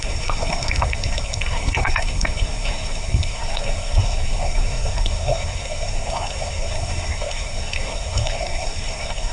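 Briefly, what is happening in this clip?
Creek water rushing over rocks, heard through a camera held under the surface: a muffled, steady rumble. A few sharp knocks and clicks come through.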